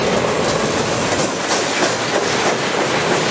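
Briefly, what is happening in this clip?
Freight cars of a long mixed train rolling past at speed: a steady rumble of steel wheels on rail, with repeated clickety-clack of the wheels over rail joints.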